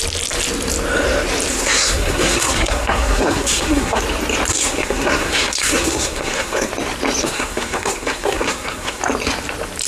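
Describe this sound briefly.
Close-miked eating: wet chewing and lip smacks of khichuri eaten by hand, with soft squelches of fingers mixing the rice.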